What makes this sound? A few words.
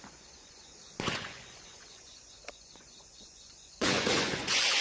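fireworks cake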